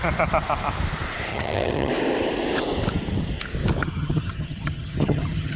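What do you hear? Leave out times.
Wind buffeting the microphone over small waves washing onto a sandy beach.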